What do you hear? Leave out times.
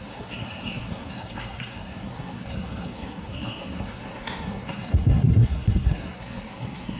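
Water dripping and lightly splashing as a dense school of mullet flickers at the surface, with many small scattered splashes.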